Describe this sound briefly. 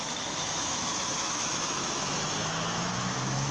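Cars driving out through a gate, tyre and engine noise on wet tarmac, with an Audi SUV's engine hum growing louder and rising in pitch as it comes close.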